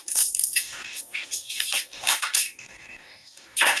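An irregular run of short scratching and rustling noises, with a quieter stretch near the end and a louder scrape just before the close.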